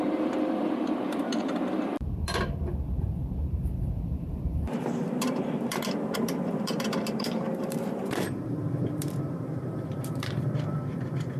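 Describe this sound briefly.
Scattered metallic clicks and clinks of pliers and a wrench working the rusty hardware on a 1937 Plymouth's front drum-brake backing plate, over a steady hum.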